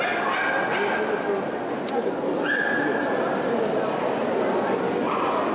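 Dogs whining and yipping in a few short, high-pitched calls over a steady murmur of crowd chatter.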